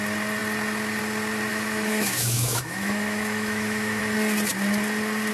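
Power XL centrifugal juicer motor running with a steady hum while carrots are pushed down the chute. Right at the start and again about two seconds in, the hum drops in pitch with a brief grinding burst as the carrot is shredded, then speeds back up. A smaller dip comes about four seconds in.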